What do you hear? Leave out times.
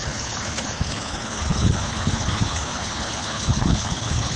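Water flowing by itself out of the top of a borewell casing and splashing onto the rocks around it, a steady pouring rush: the well is flowing artesian, with no pump. A few low bumps sound now and then under the water.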